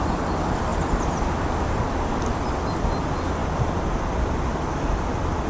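Steady outdoor ambience: an even low rumble of background noise, with a few faint high bird chirps.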